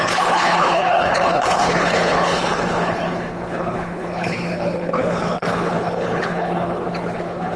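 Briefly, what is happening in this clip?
Badminton rackets striking a shuttlecock in a large echoing sports hall.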